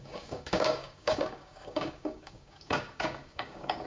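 A run of light clacks and taps as plastic cutting plates and metal dies are handled and set on the platform of a Sizzix Big Shot die-cutting machine.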